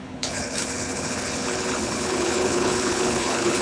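Small sewing machine motor switching on about half a second in and driving a Van de Graaff generator's latex belt and rollers. It runs with a steady high-pitched whine that grows gradually louder as the belt comes up to speed.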